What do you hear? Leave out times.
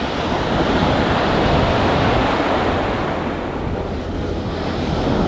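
Surf breaking and washing up a sandy beach close by, swelling and ebbing, with wind rumbling on the microphone.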